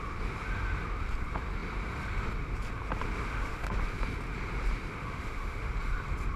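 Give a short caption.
Wind rumbling on the microphone of a GoPro Hero3 mounted on a kitesurfer riding at speed, with water hissing under the board. A few light ticks, like spray hitting the camera housing.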